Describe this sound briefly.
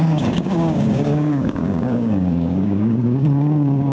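Turbocharged four-cylinder World Rally cars driven hard on gravel, the engine note rising and dropping over and over through gear changes and corners, with tyres sliding on loose gravel.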